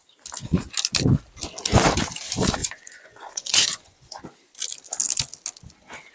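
Footsteps crunching through dry grass, brush and loose stones in an uneven walking rhythm, with a sharper crack about three and a half seconds in.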